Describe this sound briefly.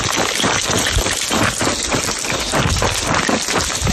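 Hiking boots scrambling up a rocky ledge, crunching and scuffing on loose rock and gravel in quick, irregular steps, kicking loose dirt.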